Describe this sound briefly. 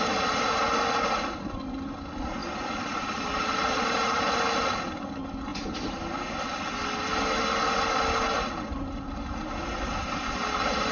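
Eureka PowerSpeed vacuum cleaner running loudly with a rushing airflow noise.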